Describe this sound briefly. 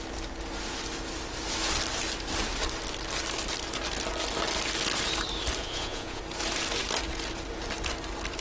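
Clear plastic bags crinkling and rustling in bursts as folded jerseys are handled, slid into and pulled out of their bags.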